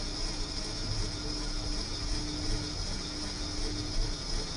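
Steady wind and sea noise on an open boat, with an uneven low rumble of wind on the microphone and a constant high hiss.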